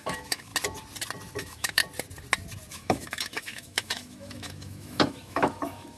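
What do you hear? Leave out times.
Sandpaper scraping the pad seats of a 2013 Ford Escape's front brake caliper bracket, with irregular sharp metallic clicks and clinks.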